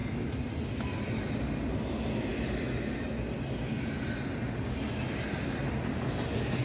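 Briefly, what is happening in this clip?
Double-stack intermodal well cars rolling past at track speed: a steady, unbroken rumble of steel wheels on rail.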